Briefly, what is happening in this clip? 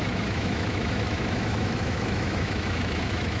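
Helicopter in flight: steady engine and rotor noise with a faint high whine.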